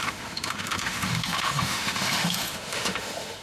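A key bunch jangling and clicking at the ignition lock of a Lada Zhiguli as the key is fitted and handled, a run of light, irregular metallic clinks, before the engine is started.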